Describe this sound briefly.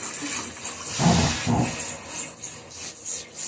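Water running from a tap and splashing as feet are rinsed under it.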